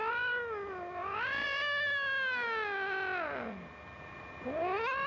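Black-and-white alley cat yowling angrily: long drawn-out calls that rise and fall in pitch. There are two in a row, the second about two and a half seconds long, and a third begins near the end.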